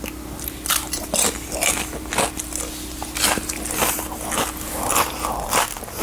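Close-miked chewing of a deep-fried, breadcrumb-coated syrup-soaked milk sweet, the crisp coating crunching in sharp bites about twice a second.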